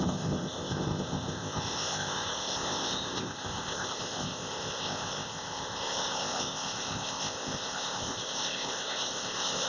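Water jetting from a burst water supply pipeline: a steady rushing spray, with the falling water pattering down like heavy rain.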